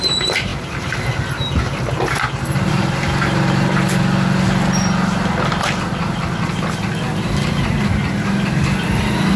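A steady low engine hum, like a motor vehicle idling close by, settling in about two and a half seconds in. Several sharp clicks and knocks come in the first half, from hands working marinated chicken in a steel mixing bowl.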